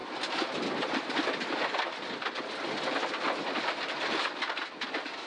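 Gravel and stones pelting the underside and wheel arches of a Mitsubishi rally car at speed on a loose gravel stage: a loud, continuous rattle made of many sharp hits.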